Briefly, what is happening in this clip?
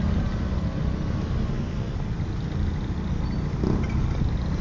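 Street traffic.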